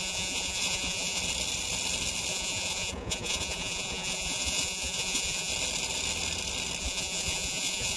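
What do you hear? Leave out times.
Flux-core wire-feed welding arc on a steel gusset plate.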